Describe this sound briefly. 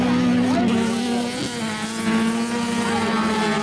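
Several autocross race cars' engines revving up and down as they race on a dirt track, their pitch rising and falling. Voices are mixed in with the engines.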